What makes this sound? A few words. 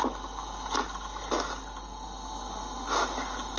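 laptop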